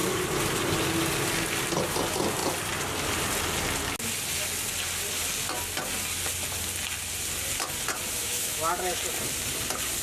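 Onions and green capsicum sizzling as they are stir-fried in a hot steel wok, a steady hiss, with the metal ladle scraping and clacking against the wok several times.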